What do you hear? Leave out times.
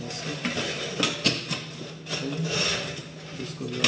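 Thin sheet-metal cable trunking clattering and clinking against itself and the tabletop as its notched sections are folded at the cuts and fitted together into a bend, in a string of sharp irregular knocks.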